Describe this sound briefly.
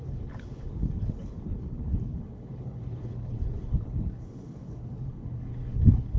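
Wind rumbling on the microphone over the steady low hum of a distant outboard motor.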